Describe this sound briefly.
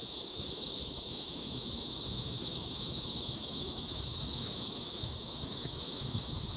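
Wind buffeting the phone's microphone in uneven low rumbling gusts, over a steady high-pitched drone of insects in the trees.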